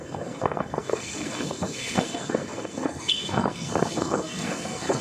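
Wind buffeting and road noise on a moving motorcycle, heard from the rider's seat in traffic, with one brief high chirp a little past the middle.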